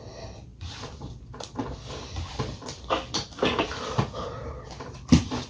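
Playing cards being handled and laid down on a cloth-covered table: a scatter of soft taps and slides, with the sharpest tap about five seconds in.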